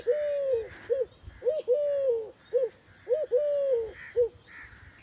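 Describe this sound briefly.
Birdsong.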